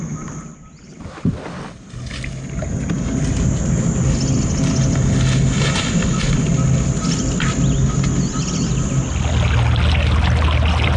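Kayak moving across the water, its hull washing through small waves, with a steady high-pitched insect buzz that stops about nine seconds in. A single knock comes about a second in, and near the end the water noise and a low rumble grow louder.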